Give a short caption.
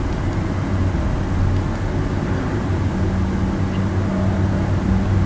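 Steady low hum over constant background noise, with no distinct events.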